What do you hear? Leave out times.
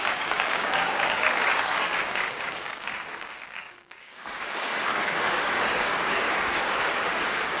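Audience applause in three spliced stretches.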